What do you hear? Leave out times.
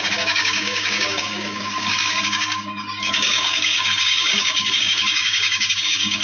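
Powered woodworking machine cutting or abrading wood: a dense scraping hiss over a steady motor hum.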